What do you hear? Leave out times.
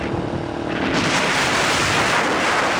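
Wind buffeting the microphone of a camera held on a moving motorcycle: a loud, steady rush of noise. The motorcycle's engine hum shows faintly underneath at times.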